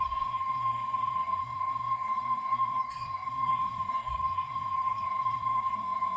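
NOAA Weather Radio 1050 Hz warning alarm tone played through a Midland weather alert radio's speaker: one steady, high-pitched tone that cuts off suddenly near the end. It signals that a warning, here a flash flood warning, is about to be broadcast.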